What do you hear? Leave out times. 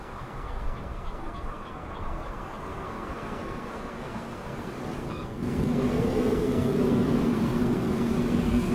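Sea waves washing.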